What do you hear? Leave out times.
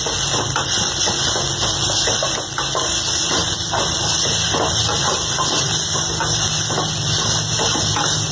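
Fried onions and ground spices sizzling in oil in a metal kadhai while a slotted metal spatula stirs them, scraping and clicking irregularly against the pan over a steady sizzle.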